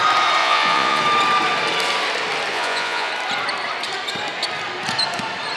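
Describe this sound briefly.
Live basketball game sound in a gym: a ball dribbling on the hardwood amid the voices of players and spectators.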